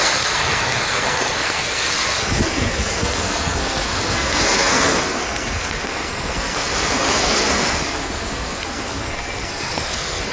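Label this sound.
ocean waves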